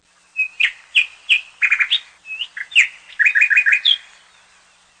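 A bird chirping: a run of short, sharp notes and quick trills that stops about four seconds in.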